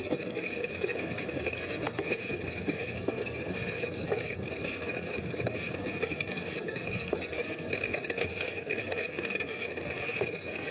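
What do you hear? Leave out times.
Mountain bike ridden over a muddy, bumpy trail, heard from a camera riding on the bike: a steady muffled rumble and rattle of tyres and frame, with frequent small knocks from the bumps.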